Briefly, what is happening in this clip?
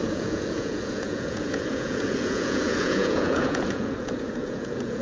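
Bafang BBS02 mid-drive e-bike riding fast, with wind rushing on the microphone and a steady whine from the drive.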